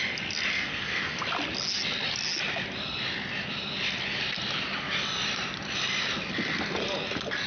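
Spinning reel being wound in, a steady mechanical whirr from its gears with a few sharp clicks, as a hooked fish is reeled up.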